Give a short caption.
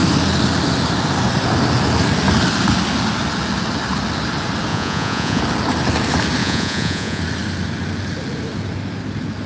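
City road traffic on a wet street.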